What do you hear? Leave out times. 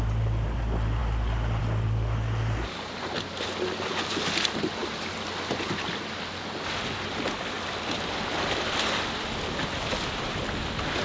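A panga running at speed, with a loud, steady low rumble of outboard motor and wind on the microphone.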